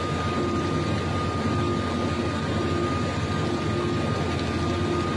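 Engine of a heavy vehicle running steadily as it moves through deep floodwater, a continuous drone with a thin steady whine above it.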